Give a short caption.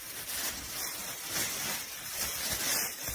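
Dry leaf litter and twigs rustling and crackling in irregular bursts as two bear cubs tussle on the forest floor.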